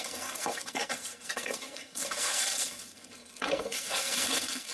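Plastic bubble wrap and cardboard packaging crinkling and rustling as a bubble-wrapped glass spray bottle is taken out of its box and handled, in irregular crackles with scattered clicks. A sharp knock comes a little over halfway through.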